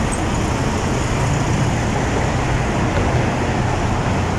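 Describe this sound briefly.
Steady road traffic noise from cars passing on a town street, mostly a low rumble.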